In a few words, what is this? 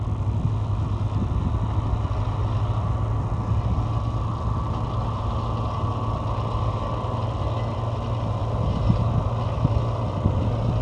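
engine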